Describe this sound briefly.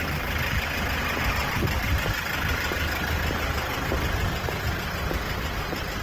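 Toyota Avensis 2.0 D-4D four-cylinder turbodiesel engine idling steadily.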